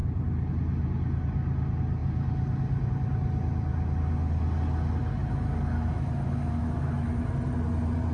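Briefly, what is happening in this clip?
BNSF diesel-electric locomotives at the head of a double-stack intermodal freight train, their engines running steadily under power as the train approaches and reaches the listener, over a broad rumble of the moving train.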